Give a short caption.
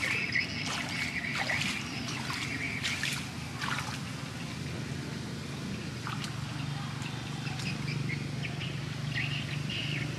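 Birds chirping on and off over a steady low hum.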